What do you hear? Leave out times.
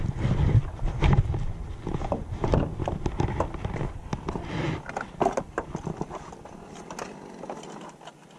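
Irregular knocks and clatter with low rumble.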